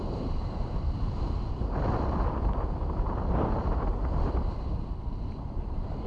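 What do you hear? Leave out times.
Wind buffeting the microphone of a camera carried by a paraglider in flight. It is a loud, steady rush that swells and eases in gusts.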